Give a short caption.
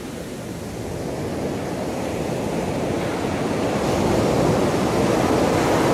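Ocean surf: waves breaking and washing up the beach one after another.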